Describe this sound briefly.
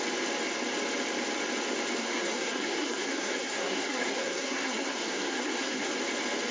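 Power tool running steadily: a constant whir with several steady tones, with no starts, stops or changes in speed.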